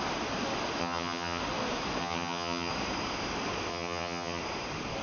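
Steady rush of waterfall water cascading over rocks, an even roar with no breaks, with a thin, steady high-pitched tone above it.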